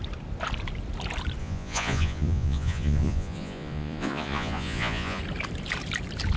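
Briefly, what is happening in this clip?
A hand sloshing and squelching through shallow water and soft mud on a tidal flat, with many irregular small splashes and clicks, over a low rumble of wind on the microphone.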